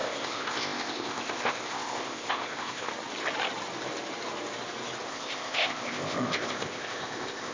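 Cattle snuffling and licking at a hand right by the microphone: a steady hiss with scattered short wet clicks.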